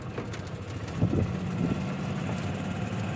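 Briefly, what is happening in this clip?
Vehicle engine running steadily, heard from inside the cab as it moves slowly.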